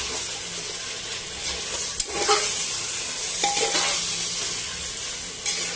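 Mutton pieces sizzling in hot oil and masala in a pressure cooker on high heat, with a metal spatula scraping against the pot several times as they are stirred.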